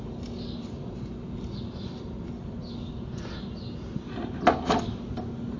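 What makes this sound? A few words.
brake caliper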